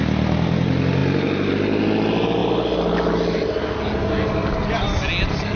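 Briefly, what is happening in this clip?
Car engines running.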